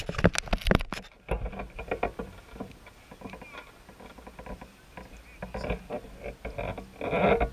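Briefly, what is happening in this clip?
Handling noise on a handheld camera's microphone.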